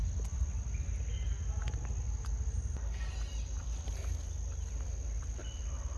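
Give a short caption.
Forest insects droning in one steady high-pitched whine, with a low rumble underneath and a few faint short chirps.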